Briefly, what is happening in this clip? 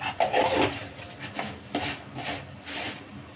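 Mustard seeds crackling and popping in hot oil in a nonstick wok: faint, irregular pops and spits scattered through, the seeds starting to splutter as the oil tempering (tadka) heats.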